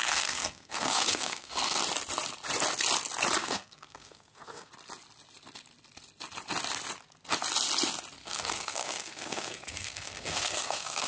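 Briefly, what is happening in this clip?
Clear plastic shrink wrap being torn and crumpled off a book by hand, in irregular crinkling bursts.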